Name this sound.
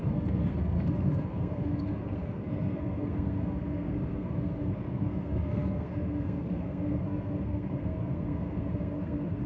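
truck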